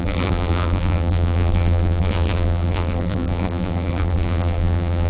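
Tortilla chips being crunched and chewed: irregular crisp clicks a few tenths of a second apart, over a steady low hum.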